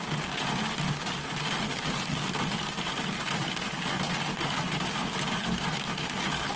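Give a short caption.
Steady rain falling: an even hiss dotted with many small, sharp drop impacts.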